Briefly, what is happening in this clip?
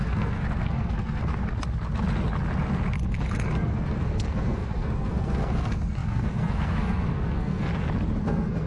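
Heavy wind buffeting on a helmet or action camera's microphone while a mountain bike descends fast on a dirt trail: a steady low rumble, with scattered sharp clicks and knocks from the bike over rough ground.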